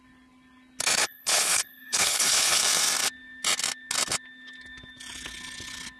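Wire-feed welder arc crackling in short bursts of tack welding on a steel headlight ring: five bursts, the longest about a second, with a fainter hiss near the end.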